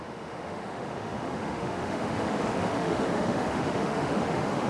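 Steady rushing noise of wind and moving water on an open river, growing a little louder over the first two seconds.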